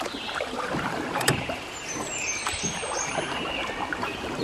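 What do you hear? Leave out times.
Water sloshing and dripping with small splashes around a floating platform in a shallow pond.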